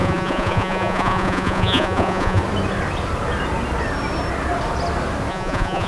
Nullatanni, Munnar, Kerala, India - dawn in Munnar - over the valley 5
dawn in Munnar - over the valley 5